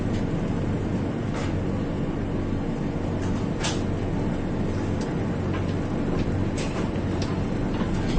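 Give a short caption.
Passenger train pulling out of a station, heard from inside the coach: a steady low rumble and hum of the running train, with a handful of sharp, irregularly spaced clacks from the wheels.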